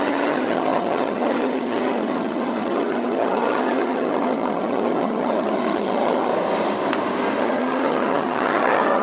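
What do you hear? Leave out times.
A pack of BriSCA F1 stock cars racing, their V8 engines revving up and easing off through the bend, several engine notes rising and falling over one another.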